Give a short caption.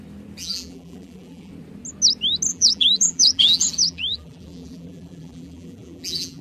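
Cinereous tit singing: about six short runs of rapid, sharp, high whistled notes, each note falling in pitch, with pauses between the runs.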